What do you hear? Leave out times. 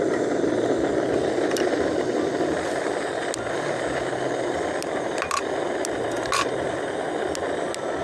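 Portable gas canister stove burner running with a steady hiss under a pot of milk, starting abruptly at the outset. Over it come a scatter of sharp snaps and clinks from a chocolate bar broken by hand into a small steel bowl.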